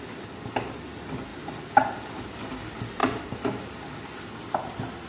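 Ground beef frying with a steady sizzle in a stone-coated frying pan, while a wooden spatula knocks and scrapes against the pan about five times as the meat is broken up and stirred.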